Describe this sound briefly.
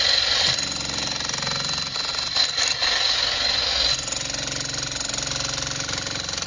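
Bosch GSH 11 E corded electric demolition hammer running continuously, its chisel hammering into a concrete slab. The sound is loud and steady.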